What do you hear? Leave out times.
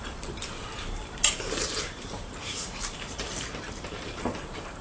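Eating at the table: scattered clicks and clinks of a metal spoon against plates, with mouth sounds of eating by hand.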